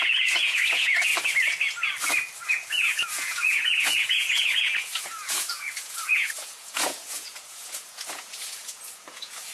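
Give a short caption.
Hands rubbing and scraping damp sand smooth over a bamboo roof: a run of short rustling scrapes.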